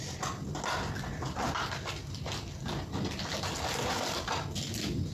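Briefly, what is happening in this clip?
Biscuit packet wrapper crinkling and crackling in irregular bits as it is handled and opened.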